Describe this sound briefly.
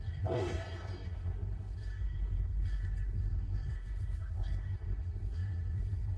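Diesel locomotive horn of a CSX GP40-2 sounding four blasts, long, long, short, long: the grade-crossing signal. Underneath are the low rumble of the train and a bell ringing steadily.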